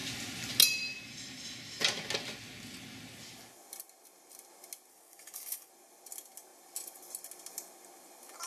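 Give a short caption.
Sheet-metal product guides being fitted by hand to a banding machine and fastened with knobs: scattered small metallic clinks and clicks.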